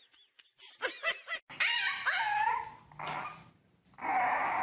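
A dog whining and yelping: short pitched cries, quiet for the first second, then louder. A puppy whines near the end.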